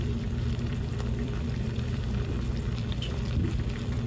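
Shrimp simmering in garlic butter and lemon sauce in a skillet: a steady soft sizzle with faint popping bubbles.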